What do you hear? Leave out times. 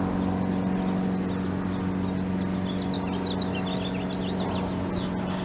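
Steady machinery hum: a low tone with its overtones, slowly growing a little louder. Faint high chirps come and go several times over it, with an occasional click.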